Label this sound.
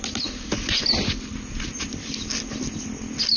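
hands in grass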